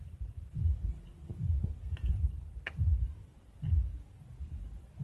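A plastic spatula stirring thick, creamy chicken stew in a pan: soft low squelching thuds about once a second, with a couple of light clicks of the spatula against the pan.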